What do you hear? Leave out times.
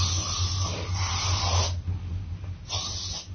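Aerosol hairspray can sprayed in four hissing bursts.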